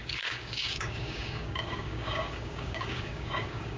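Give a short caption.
Kitchen handling sounds.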